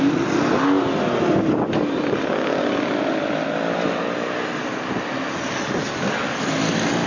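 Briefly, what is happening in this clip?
Aston Martin DB11 engine running as the car pulls out and accelerates away, its note climbing and dropping again several times as it goes up through the gears.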